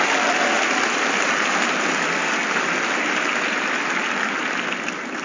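Arena audience applauding, the clapping fading away gradually.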